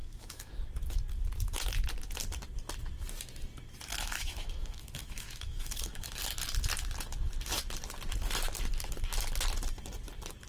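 Foil trading card pack wrappers being torn open and crinkled by hand, in a string of irregular crackles with a few louder bursts of rustling.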